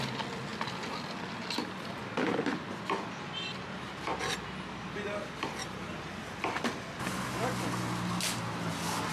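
Knife cutting oranges in half on a cutting board: irregular sharp knocks as the blade strikes the board. A low engine hum comes in about three-quarters of the way through.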